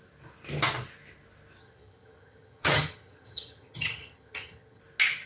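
Eggs being cracked with a metal spoon over a plastic mixing bowl: several sharp taps and knocks, the loudest about two and a half seconds in.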